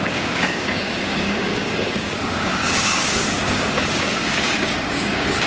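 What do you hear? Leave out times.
Freight train cars rolling past at steady speed, the wheels clacking rhythmically over the rail under a continuous rumble.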